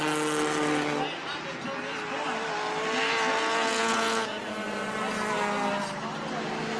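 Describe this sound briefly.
Race car engines running at speed around an oval track, their pitch rising and falling again and again as the cars accelerate out of the turns and pass by.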